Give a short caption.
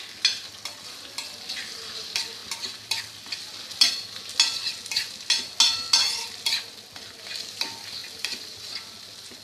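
Egg and prawns frying on a flat tawa while a spatula breaks up the set egg into crumbs. Many sharp, irregular scrapes and taps of the spatula on the pan sound over a steady sizzle.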